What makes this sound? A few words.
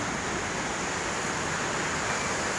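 waterfall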